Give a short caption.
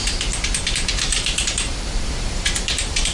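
Computer keyboard typing an email address.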